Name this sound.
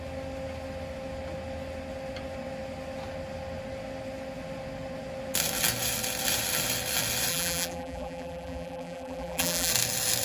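welder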